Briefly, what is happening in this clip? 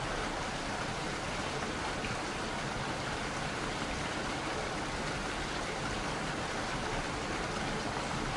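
Heavy cyclone rain pelting the vehicle's windscreen and body, a steady, unbroken hiss heard from inside the vehicle.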